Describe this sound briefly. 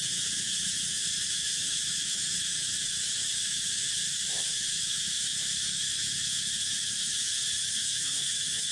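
Steady, loud chorus of insects droning in several high pitch bands without a break, with a few faint low sliding calls now and then in the background.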